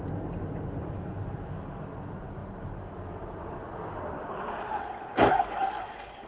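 Steady road and engine noise heard inside a moving car, slowly fading, with one sharp bang about five seconds in followed by a short ring.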